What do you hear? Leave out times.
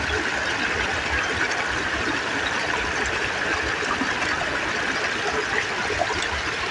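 Small, shallow woodland stream splashing over a rocky step: a steady rush of falling water.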